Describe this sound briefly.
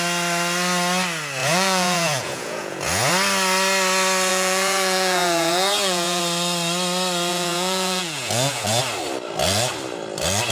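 Husqvarna 390 XP two-stroke chainsaw cutting through teak limbs.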